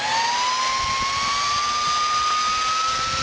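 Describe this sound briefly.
Small brushed DC motor being over-volted from a rectified Variac supply.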